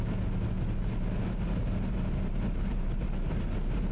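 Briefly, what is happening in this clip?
Turbocharged Mazda MX-5's four-cylinder engine pulling hard through the gears, heard from inside the cabin.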